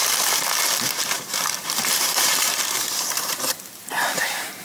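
A person eating a KFC Zinger Tower burger close to the microphone: wet chewing and biting with a dense crackling and crinkling. It eases off briefly near the end, then comes back in a short burst.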